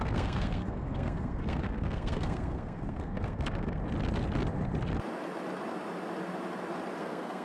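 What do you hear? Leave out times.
B-1B Lancer bomber taking off on afterburner: loud, deep jet engine noise with wind buffeting the microphone.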